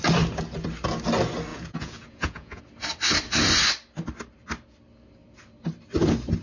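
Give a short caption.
Knocks, rubs and clicks of hand tools working on a laptop's plastic underside.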